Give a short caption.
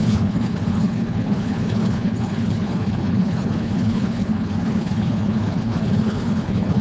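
Steady low hum or rumble of background machine noise, unchanging throughout, with a few faint light ticks now and then.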